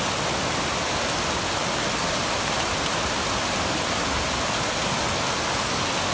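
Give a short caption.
Muddy flash-flood runoff rushing down a normally dry creek channel.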